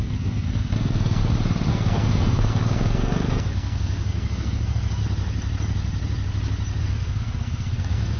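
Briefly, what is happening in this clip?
Royal Enfield Interceptor 650's parallel-twin engine running steadily under way, with road and wind noise.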